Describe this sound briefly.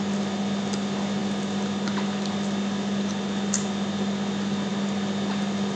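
Eating sounds from chewing and picking at sticky chicken by hand: scattered short wet clicks and smacks over a steady low hum.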